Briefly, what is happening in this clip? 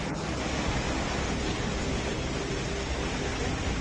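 Rushing floodwater: a dense, steady noise with no breaks.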